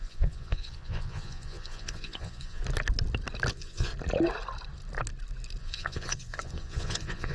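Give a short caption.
Water sloshing and gurgling around a camera held at the surface over a shallow reef.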